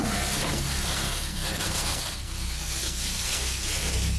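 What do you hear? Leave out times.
Thin plastic bags rustling and crinkling as they are handled, in irregular bursts over a steady low hum.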